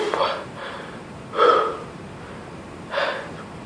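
A person's heavy breathing in three short gasps, each about a second and a half apart, as he recovers from a mouthful of ground cinnamon.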